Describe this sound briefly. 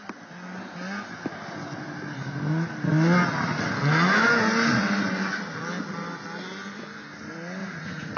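Racing snowmobile engines revving, their pitch rising and falling with the throttle as sleds run past.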